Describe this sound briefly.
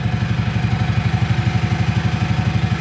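Go-kart engine idling close by with a steady, even pulsing beat, growing slightly louder.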